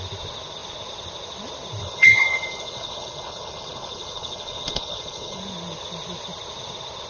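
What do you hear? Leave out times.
Evening outdoor ambience: a steady high-pitched insect chorus, with a few short sharp chirps over it.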